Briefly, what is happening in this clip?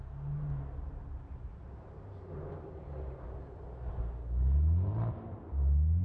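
Rally car engine accelerating hard: the revs climb, drop for a moment at a gear change.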